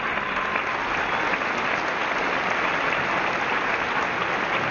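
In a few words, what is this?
applause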